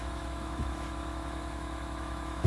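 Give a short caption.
A steady machine hum of several tones runs throughout, the background noise of the job. Over it come scattered sharp knocks and bangs from carpentry work on a wooden wall.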